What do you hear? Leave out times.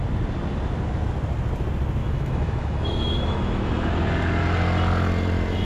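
Busy city road traffic: a steady rumble of engines and tyres, with several short horn toots from surrounding vehicles.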